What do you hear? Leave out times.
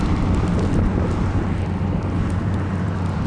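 Blizzard wind buffeting the microphone.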